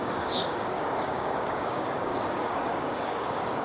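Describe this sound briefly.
Small garden birds chirping in quick, short, high calls over a steady background hiss.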